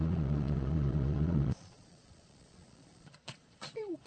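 Camper van driving at road speed, its engine and tyre noise loud and steady inside the cab, cutting off suddenly under two seconds in. Afterwards only a quiet outdoor background with a few light clicks.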